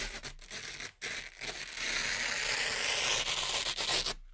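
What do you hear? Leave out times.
Velcro hook-and-loop strips being peeled apart by hand.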